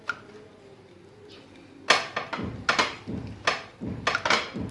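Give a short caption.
Cable being pulled by hand in jerks through a homemade wire stripper of steel bearing rollers and a cutter blade: short scraping, rattling strokes as the blade slits the insulation.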